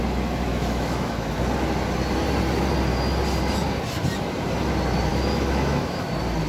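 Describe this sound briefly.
Heavy truck's diesel engine running steadily, heard from the cab next to its vertical exhaust stack as the truck drives through mud and standing water.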